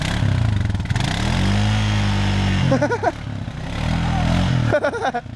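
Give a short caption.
Honda Foreman ATV's single-cylinder engine revving in repeated rising and falling surges, working hard through deep mud ruts.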